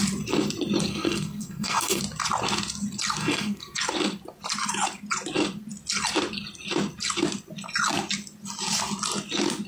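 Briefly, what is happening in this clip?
Crushed ice being bitten and chewed, a rapid, irregular run of crisp crunches and crackles.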